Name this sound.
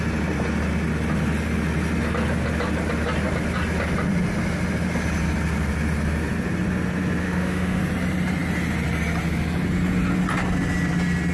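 excavator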